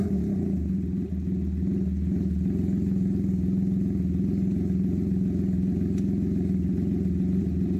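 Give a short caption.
Can-Am Ryker Rally's three-cylinder engine running through an aftermarket exhaust, loud throughout.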